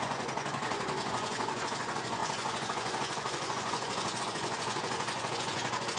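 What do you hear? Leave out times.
Big Thunder Mountain Railroad mine-train roller coaster running along its track, heard from aboard the train: a loud, steady rattling clatter of wheels and cars.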